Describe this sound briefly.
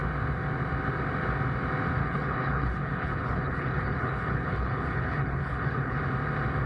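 The ICP Bingo ultralight's engine and propeller droning steadily in flight, heard from inside the cockpit.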